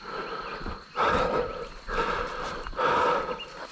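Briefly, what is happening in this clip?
Heavy, rhythmic breathing of a person running hard.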